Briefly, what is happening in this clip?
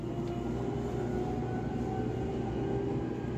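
JR Kyushu 813 series electric train accelerating, heard from inside the passenger car. The inverter-driven traction motors whine, first holding and stepping in pitch.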